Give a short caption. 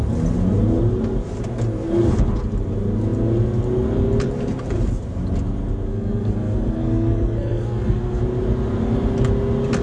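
Audi A3 Sportback 2.0 TDI common-rail diesel accelerating hard, heard from inside the cabin.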